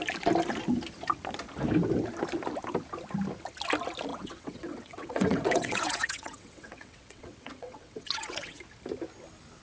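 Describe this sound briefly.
Seawater sloshing and gurgling in irregular surges as a handheld camera is dipped in and out of the surface.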